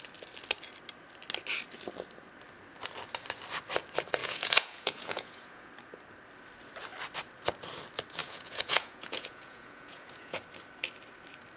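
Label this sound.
knife cutting candy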